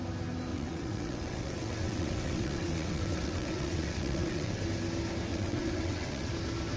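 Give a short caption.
Heavy freight train passing close by: diesel-electric locomotive engines running with a steady low hum and wagons rolling over the rails.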